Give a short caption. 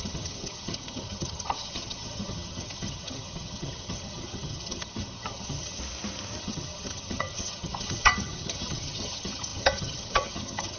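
Chopped garlic sizzling steadily in hot oil in a metal pot, stirred with a wooden spatula, with occasional short sharp ticks.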